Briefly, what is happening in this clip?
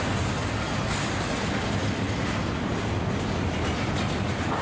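Double-stack intermodal freight train's container well cars rolling past: a steady, loud rumble of steel wheels on rail, with occasional faint clicks.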